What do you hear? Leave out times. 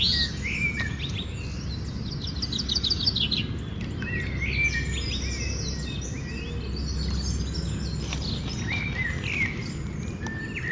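Many small birds chirping and trilling over a low, steady outdoor background noise.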